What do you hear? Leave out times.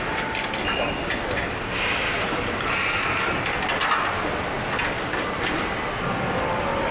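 Car assembly plant floor noise.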